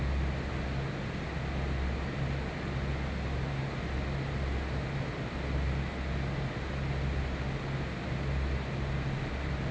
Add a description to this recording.
Standing outdoors in a building next to the noise of the air conditioner, Sony PCM D50 + Soundman OKM II